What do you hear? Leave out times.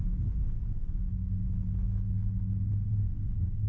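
Tram running on its tracks, heard from the driver's cab: a steady low rumble.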